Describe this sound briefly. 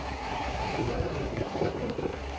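New Holland LS170 skid steer loader's turbo diesel engine running as the machine drives and raises its loader arms.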